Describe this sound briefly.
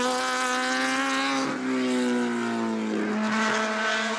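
Fiat 127 race cars' small four-cylinder engines revving hard uphill: the pitch climbs through each gear, drops at every shift or lift, and climbs again. Several separate runs follow each other with sudden changes between them.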